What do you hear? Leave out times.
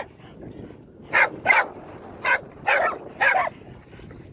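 Dog barking excitedly during a game of fetch: about a dozen short, sharp barks, mostly in quick pairs.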